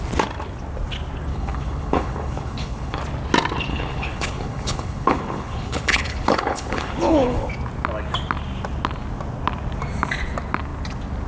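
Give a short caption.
Tennis rally on a hard court.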